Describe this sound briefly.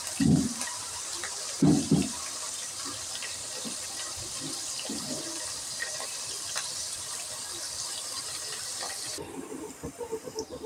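Sliced onions sizzling in hot oil in a metal pot, with a metal spoon scraping and knocking against the pot as they are stirred.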